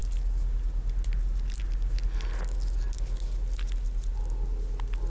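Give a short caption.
Experimental sound piece: a deep, steady hum under scattered crackling clicks.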